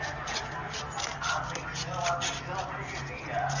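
Scissors snipping through a molded cardboard egg tray: irregular short cuts and crunches, with one sharper snap about a second in.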